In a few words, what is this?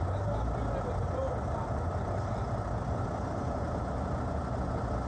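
truck engine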